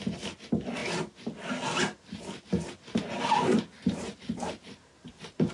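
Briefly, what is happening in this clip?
Squeegee scraping chalk paste across a silkscreen stencil on a burlap board, in many short, uneven back-and-forth strokes with brief pauses.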